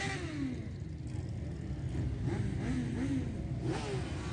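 Many motorcycles riding slowly past in a close column, their engines rumbling together. Single bikes rev up and ease off: one rev falls away in the first second, and several more rise and fall around three seconds in.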